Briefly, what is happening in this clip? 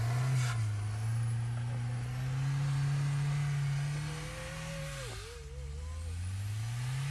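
A car engine revving up and down again and again as the car slides and spins its wheels through snow.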